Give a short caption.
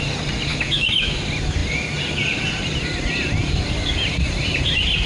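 Many small forest birds chirping and calling in a faint dawn chorus.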